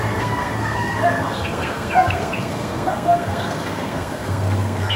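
Chickens calling faintly: a drawn-out call near the start, then short clucks about once a second, over a steady low hum.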